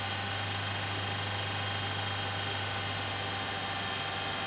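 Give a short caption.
2022 Mercedes-AMG GLA 45's turbocharged four-cylinder engine running while driving, heard from inside the cabin with road noise.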